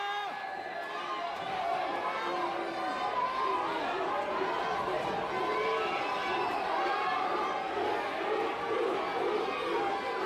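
Live wrestling crowd shouting and cheering, many voices overlapping at a steady level.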